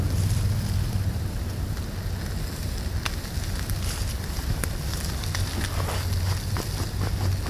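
Wood fire in a small titanium gasifier stove, crackling with scattered sharp snaps, more often in the second half, under the hiss of bacon frying in the pan on top. Wind rumbles steadily on the microphone.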